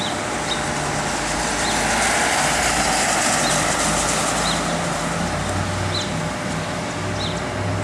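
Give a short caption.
Outdoor street ambience.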